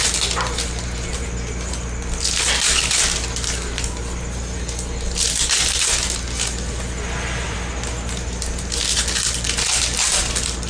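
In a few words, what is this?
foil wrapper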